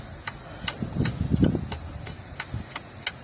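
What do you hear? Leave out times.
Metal clicks and taps of a hand valve spring compressor being repositioned and clamped onto an exhaust valve spring on a Nissan VG33E V6 cylinder head. The clicks come irregularly throughout.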